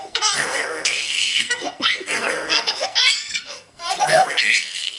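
A baby laughing in repeated high-pitched bursts, with a short break just before four seconds in.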